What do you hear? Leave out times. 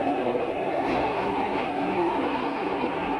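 A steady hiss with a wavering whine over it, its pitch drifting slowly up and down and dipping a few times.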